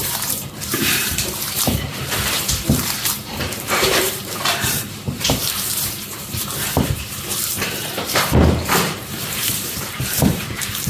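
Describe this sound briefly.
Hands squishing and kneading a wet minced-pork and soaked-bread meatball mixture in a glass bowl, in irregular soft squelches.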